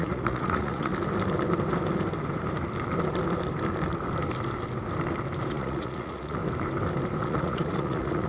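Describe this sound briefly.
Fountain water jet splashing and churning against an SJ4000 action camera's waterproof case, heard from the camera's microphone inside the sealed housing: a steady bubbling rush.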